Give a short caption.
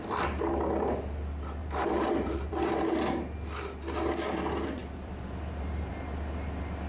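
Bench-work handling sounds: scattered knocks and scrapes of a hand tool working a thin brass strip.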